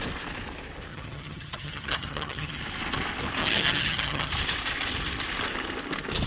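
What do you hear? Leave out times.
Mountain bike riding fast down a dirt trail: knobby tyres rumbling over roots and rocks and the bike rattling over bumps, with wind buffeting the microphone.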